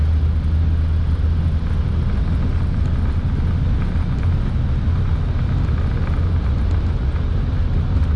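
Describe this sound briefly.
Cabin noise of a jet airliner on its takeoff run: steady engine noise over a low rumble of the wheels on the runway.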